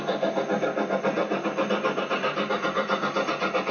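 Steam train running at speed, with a fast, even beat of about five to six pulses a second.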